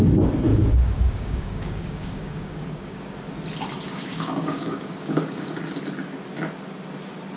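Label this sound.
pouring liquid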